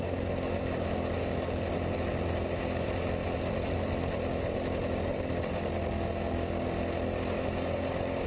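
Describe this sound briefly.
Racing kart's engine running hard at a steady loud level, recorded on board the kart, its pitch rising and falling slightly as the driver laps the track.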